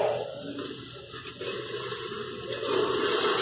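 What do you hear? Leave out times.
Wet chopped greens and soaked ingredients tipped from a steel plate and a small bowl into an aluminium pressure cooker: soft wet rustling and scraping with a few metal knocks.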